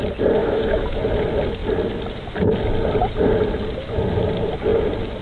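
Low, irregular water noise picked up underwater, with one sharp knock about two and a half seconds in.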